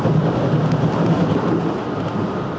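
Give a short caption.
Running noise of a JR 211 series electric train heard from inside the carriage: a loud, steady rumble of wheels on the track.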